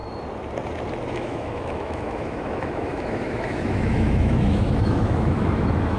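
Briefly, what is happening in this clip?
A motor vehicle drawing near.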